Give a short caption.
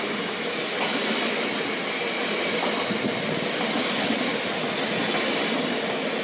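A long rake of Freightliner Heavy Haul coal hopper wagons rolling past.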